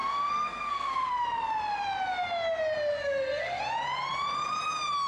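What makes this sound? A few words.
siren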